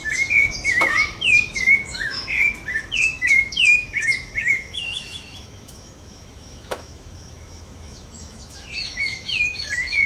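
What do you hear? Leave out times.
Rufous-bellied thrush (sabiá-laranjeira) singing.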